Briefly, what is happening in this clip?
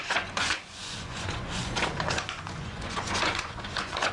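Paper pages of a handmade journal rustling and crinkling as hands turn and smooth them, with irregular papery scrapes and flaps.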